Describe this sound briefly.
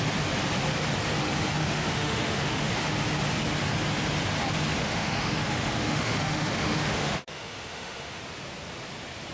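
Indoor waterfall, the Rain Vortex, pouring: a steady rushing noise of falling water.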